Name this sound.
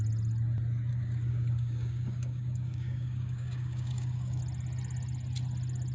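truck engine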